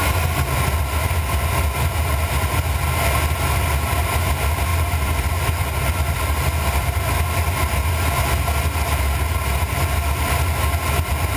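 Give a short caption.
Steady rush of airflow inside the cockpit of a Hoffmann H-36 Dimona motorglider gliding with its engine off and propeller feathered: a loud, even low rumble with a broad hiss above it.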